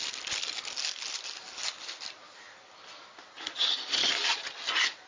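A clear plastic zip bag crinkling as it is handled, then a quieter stretch, then a louder burst of rustling and handling noise a bit under four seconds in, lasting about a second and a half.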